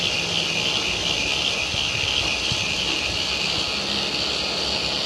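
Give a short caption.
K'NEX ball machine running: its small electric motors and plastic gears give off a steady high whine.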